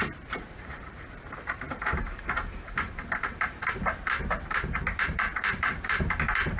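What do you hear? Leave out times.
Hand screwdriver driving long screws into a Tacx Flux trainer's housing.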